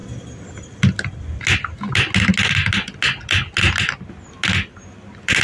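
Plastic parts of a toy cement mixer truck clicking and rattling as they are handled and pulled apart: about a dozen short, clattery bursts in quick succession.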